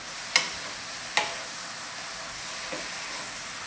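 Oyster mushrooms sizzling in a hot oiled nonstick pan over high heat as a wooden spatula stirs them: a steady frying hiss, with two sharp knocks of the spatula against the pan about a half and one and a half seconds in.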